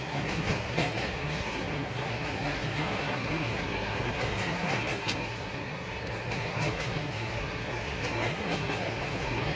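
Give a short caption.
Bulgarian MDD5 locomotive running along the track, heard from its cab: a steady drone with the wheels clicking over the rails.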